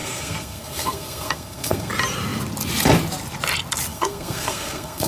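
Hands kneading moist damper dough in a mixing bowl: soft squishing and rubbing with a few small taps, and one sharp knock about three seconds in.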